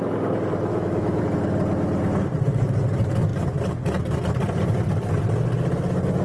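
Engine of a big-tired mud truck running under way, its note stepping to a different pitch about two and a half seconds in and again a little after five seconds.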